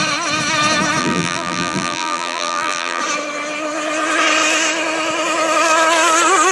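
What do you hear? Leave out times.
Radio-controlled racing speedboat engines running at high revs, one high-pitched drone whose pitch wavers up and down as the boats race around the course.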